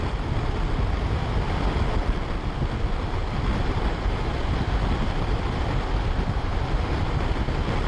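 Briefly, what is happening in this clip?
Steady wind rush over the microphone from a BMW R1150RT motorcycle cruising at highway speed, about 120 km/h, with its engine running underneath.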